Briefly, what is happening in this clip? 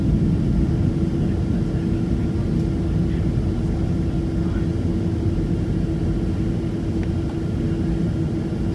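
Cabin noise of a Boeing 737-700 on the ground with its CFM56 engines at idle.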